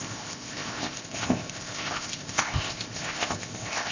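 Gloved hands kneading and squishing a wet ground chicken and shrimp filling in a stainless steel bowl: a steady wet squelching and crackling, with a few sharp clicks.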